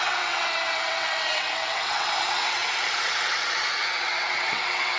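Electric router with a laminate plunge-trim bit running steadily at full speed, cutting through plastic laminate on particle board around a hole. A steady high-pitched motor whine carries over the cutting noise.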